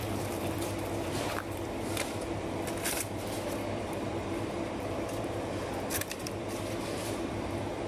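A steady low mechanical hum with a few short light clicks.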